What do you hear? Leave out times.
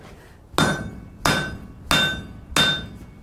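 Hand hammer forging a hot stub of 1084 steel held in tongs on an anvil.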